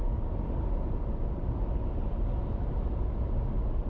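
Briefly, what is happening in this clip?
Steady road noise of a car cruising at highway speed, mostly a low rumble, with a faint steady tone running through it.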